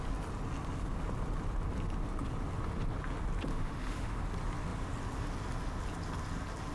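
Steady road and engine noise of a moving car, heard from inside the cabin, with a few faint ticks.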